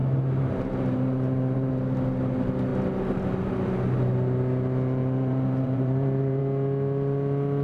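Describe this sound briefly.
Honda B18C1 four-cylinder engine with a 4-2-1 header and a 2-inch straight-pipe exhaust with no catalytic converter, droning steadily under way, heard from inside the car's cabin. The pitch rises and dips a little with small throttle changes.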